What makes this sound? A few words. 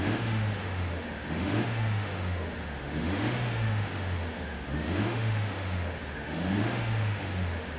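car engine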